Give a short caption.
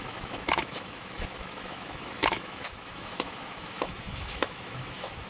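Knife slicing kinetic sand, starting after a brief silence.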